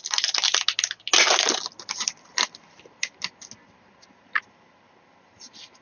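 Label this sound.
card pack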